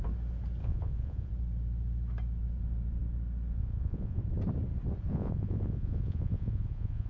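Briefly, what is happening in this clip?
Kubota KX057-4 excavator's diesel engine running steadily under hydraulic load while its Split Fire 4209 splitter wedge is driven through oak and cherry rounds.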